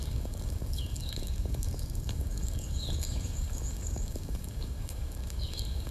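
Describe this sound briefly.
Crackling fire.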